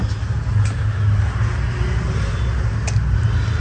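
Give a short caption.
Steady road traffic from the street outside, with vehicles passing and swelling louder now and then, mixed with scattered knocks and scrapes of someone climbing down a ladder from a loft.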